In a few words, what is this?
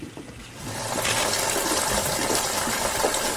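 running water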